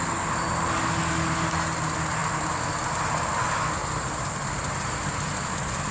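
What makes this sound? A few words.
insects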